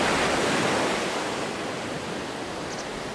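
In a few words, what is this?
ocean waves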